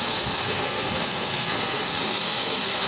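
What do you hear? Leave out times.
High-pressure water jetting out of a broken gate valve on a large water pipeline: a loud, steady hissing rush of spray.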